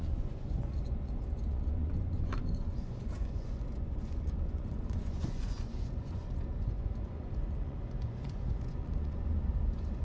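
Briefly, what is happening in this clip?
Truck driving along a rough dirt trail: a steady low engine and road rumble with some jingling.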